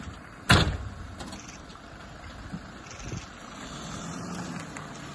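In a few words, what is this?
military vehicle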